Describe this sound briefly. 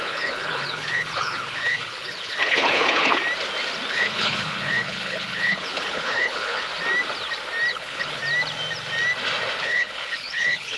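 African elephants splashing and wallowing in a waterhole. There are loud surges of splashing water several times.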